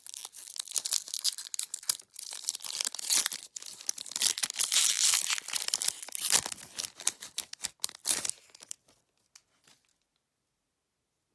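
Pokémon TCG booster pack's foil wrapper being torn open and crinkled: a dense crackle of tearing and crumpling that stops about eight and a half seconds in.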